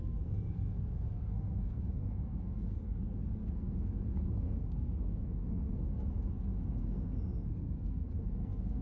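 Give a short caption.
Steady low rumble of a car driving, its road and engine noise heard from inside the closed cabin.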